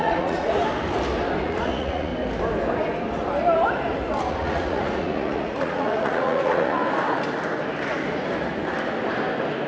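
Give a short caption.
Sports hall ambience during a break in play: a steady murmur of voices with scattered sharp knocks and taps throughout.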